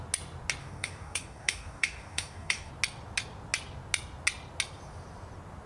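Steel fire striker struck against a piece of flint, a quick steady series of about fifteen sharp, bright clicks, roughly three a second, throwing sparks. The striking stops about four and a half seconds in.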